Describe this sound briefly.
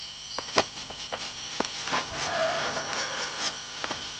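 Rubber-tapping knife shaving a thin strip of bark from a rubber tree.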